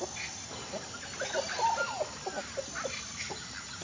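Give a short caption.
A flock of chickens clucking.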